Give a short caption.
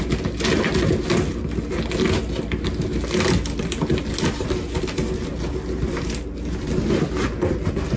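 Shiny holographic plastic mailer bag crinkling and rustling as it is handled and opened, with many irregular crackles.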